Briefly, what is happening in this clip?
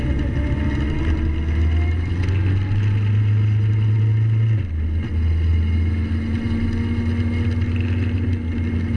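Motorcycle engine running under way with wind rushing over the microphone.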